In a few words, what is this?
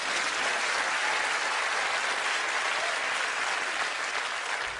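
audience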